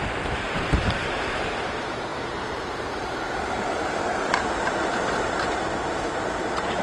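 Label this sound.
car interior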